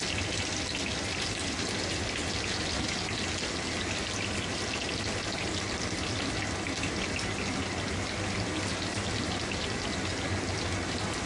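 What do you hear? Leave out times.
Chunks of pork sizzling in hot oil in a frying pan: a steady, dense crackle of tiny spattering pops.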